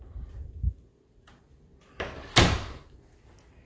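An interior closet door handled and pushed shut, with a single knock about two and a half seconds in and faint low bumps in the first second.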